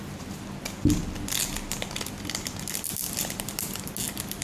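Trading-card foil pack being torn open and crinkled by hand: a soft thump about a second in, then a run of sharp crackling.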